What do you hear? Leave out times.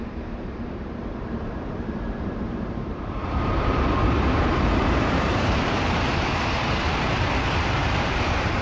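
Three N700-series eight-car Shinkansen trains pass one after another at about 240–255 km/h without stopping.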